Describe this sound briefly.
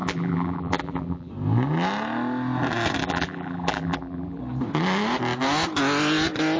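Car engine revving hard during a spin: the revs sweep up and fall back several times.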